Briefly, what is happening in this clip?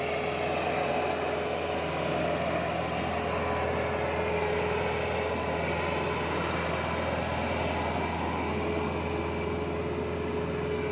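Massey Ferguson 375 tractor's four-cylinder diesel engine running steadily under load, pulling a fully loaded trolley through a field.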